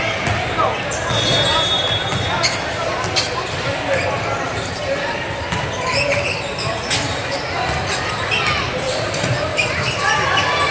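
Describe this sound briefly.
Basketball game in a large, echoing gym: a ball dribbled on the hardwood court, short sneaker squeaks, and players' and spectators' voices in the background.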